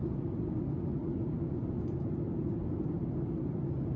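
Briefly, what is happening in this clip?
Steady cabin noise of a Boeing 737-8 MAX in flight, heard from a window seat: an even, deep rush of airflow mixed with the hum of its CFM LEAP-1B engines, unchanging in level.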